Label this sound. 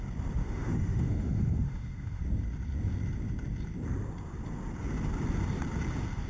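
wind noise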